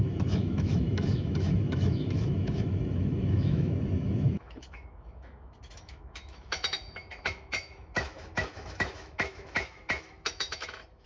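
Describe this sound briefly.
Farrier's rasp filing a horse's hoof in rapid, even strokes, dressing the hoof after the trim.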